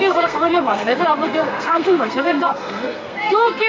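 Speech only: a woman talking steadily, with a brief pause about three seconds in.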